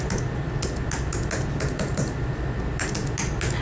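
Typing on a computer keyboard: light, irregular key clicks, with a pause of about a second in the middle.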